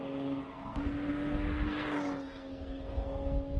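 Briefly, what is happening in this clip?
BMW X5 xDrive35i's turbocharged straight-six running hard through an ARMYTRIX valved exhaust, loud and steady.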